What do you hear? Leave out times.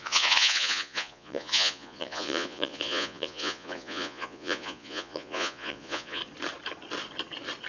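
Close-miked chewing and crunching of a spicy papaya salad with crispy chili chips and fried chicken skin, wet chewing broken by a few louder crunchy bites.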